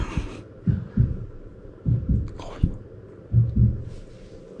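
Kittens squirming on a lap under a stroking hand: soft low bumps and thuds in small clusters about once a second, with brief rustles of fur and cloth.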